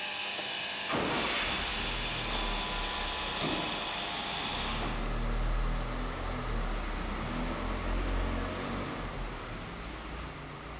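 A 2007 Audi S3's turbocharged 2.0-litre four-cylinder engine starts with a sharp bang about a second in, then idles with a steady low hum, echoing in an underground garage.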